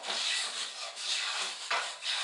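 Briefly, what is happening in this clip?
Hand edge tool shaving a curved wooden boat timber.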